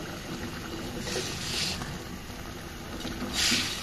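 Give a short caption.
Fish curry masala simmering in an aluminium pot on a gas stove: a steady hiss and bubbling.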